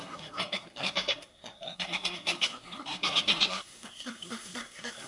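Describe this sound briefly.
Domestic goose honking repeatedly, mixed with rustling and scraping from soil, plastic pots and plant bags being handled.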